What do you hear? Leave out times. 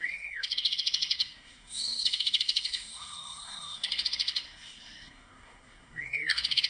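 A caged bar-winged prinia (ciblek) singing vigorously and without pause.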